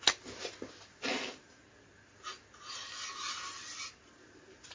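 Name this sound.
marker pen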